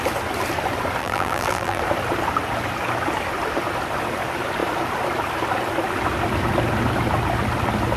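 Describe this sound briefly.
Steady low rush of a shallow creek running over rocks.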